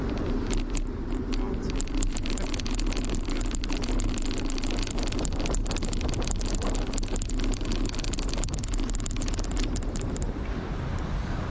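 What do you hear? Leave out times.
Bicycle riding noise: wind on the microphone and steady tyre and road rumble.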